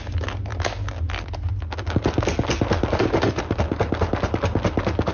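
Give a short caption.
Plastic lid being pressed down and snapped onto a plastic food container. A few separate clicks come first.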